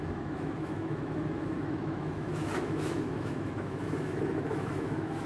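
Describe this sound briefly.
Steady whooshing drone of the air blower that drives a ball-pit suction-tube wall, running without a break.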